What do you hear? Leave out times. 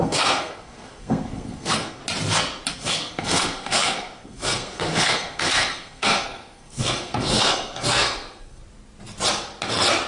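Patching compound being spread and scraped over nail holes in a plaster wall.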